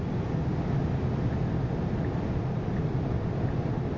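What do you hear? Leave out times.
Steady road and tyre noise with wind rush inside the cabin of a Tesla Model Y cruising at highway speed. It is an even low rumble with no engine note.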